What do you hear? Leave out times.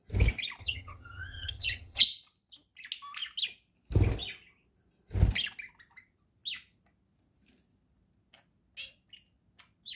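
Budgerigars chirping and warbling in short, scattered bursts, some notes gliding in pitch. About eight sharp low thumps are mixed in.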